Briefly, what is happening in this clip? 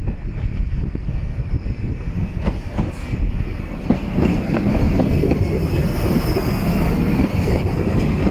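Diesel multiple unit passenger train passing close by: a steady rumble of engine and wheels on the rails, with a few clicks from the wheels.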